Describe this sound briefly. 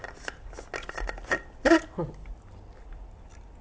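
Drinking Sprite through a straw from a plastic cup: a close run of sharp clicks and crackles.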